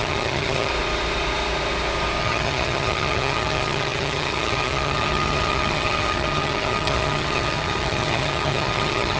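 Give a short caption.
Street ambience at a fire scene: a steady hum of idling heavy vehicle engines with faint voices.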